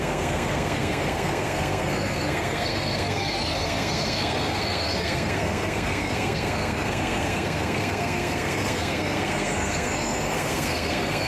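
Steady background noise, with faint high chirps now and then and a sharp click near the end.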